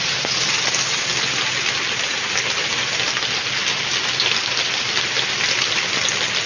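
A steady, even hiss with a faint low hum underneath and a few soft clicks.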